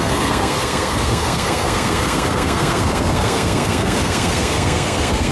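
Rough sea surf breaking and washing over shore rocks, with wind buffeting the microphone: a steady, unbroken rushing noise.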